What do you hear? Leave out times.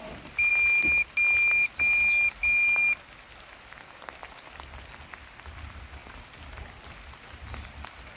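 LandXcape LX790 robotic lawn mower beeping.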